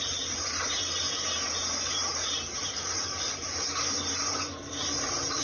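Lathe running with a cutting tool in the chuck scraping across a cylinder head's deck face as it is resurfaced: a steady rasping cut over the lathe's hum, with a sharp knock near the end.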